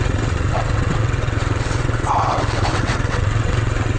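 AJP PR7's single-cylinder engine running steadily under way, its firing pulses even, with a brief scrape about halfway through.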